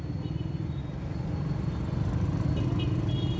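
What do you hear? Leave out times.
Motorcycle engine running at low speed in slow city traffic: a steady low rumble, with scooters and a car moving close by.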